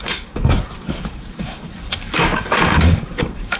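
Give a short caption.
Handling noise in a small room.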